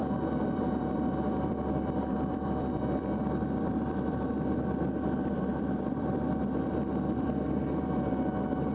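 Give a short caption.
Twin Rolls-Royce Dart turboprops of a YS-11 airliner, heard inside the cabin in flight: a steady drone with several high steady whining tones.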